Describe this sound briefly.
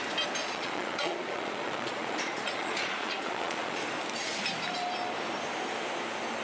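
Loud, steady machine noise with frequent metallic clinks and knocks as plywood sheets are handled between the metal platens of a 15-opening plywood hot press.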